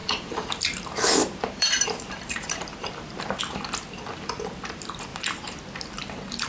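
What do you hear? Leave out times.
Close-up eating sounds: a metal fork clinking and scraping against a glass bowl while noodles are lifted from a wet, spicy broth, with slurping and chewing in between.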